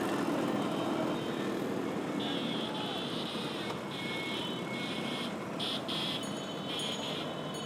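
Busy street din from a crowd of motor scooters and motorcycles running, mixed with many people's voices. It is a steady, dense noise, with a brighter high-pitched layer coming in about two seconds in.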